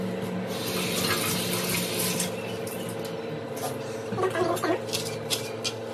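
A steady hiss with a faint hum, then a run of sharp knocks over the last couple of seconds as a knife starts chopping fresh parsley on a plastic cutting board.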